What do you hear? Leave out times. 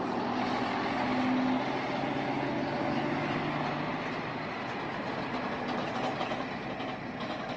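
Loaded Scania semi-trailer truck's diesel engine pulling away past the listener and driving off down a dirt road.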